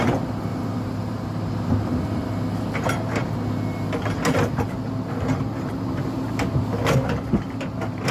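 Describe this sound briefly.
Tracked hydraulic excavator's diesel engine running steadily under load while it digs out a road shoulder.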